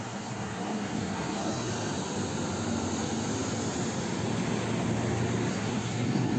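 Heavy fuel tanker trucks driving past on a wet road: a steady diesel engine drone under the hiss of tyres on wet tarmac, growing slightly louder.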